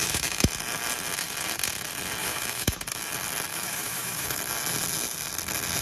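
MIG welder arc crackling and spattering steadily while a bead is laid, with a few sharp pops. The shielding-gas bottle is nearly empty, which makes the weld spatter.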